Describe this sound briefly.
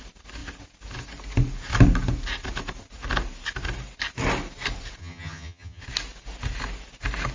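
Plastic screw cap of an engine oil bottle being twisted off by hand.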